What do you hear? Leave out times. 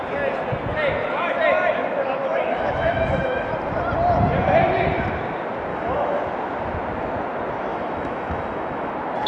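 Distant shouting of young footballers and onlookers during a youth football match, over a steady open-air background.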